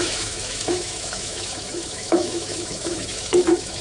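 Tomato sauce sizzling and bubbling with a steady hiss in a nonstick frying pan, with a wooden spatula knocking against the pan a few times, sharpest about two and a half and three and a half seconds in.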